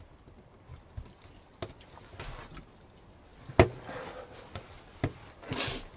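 Scattered small clicks and knocks with a couple of short rustles as dogs shift about and nose among plastic bags on a dirt floor; the loudest is a single sharp knock a little over three seconds in.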